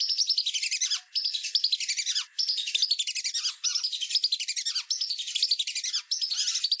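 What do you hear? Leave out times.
Lesser whistling ducks calling, many at once.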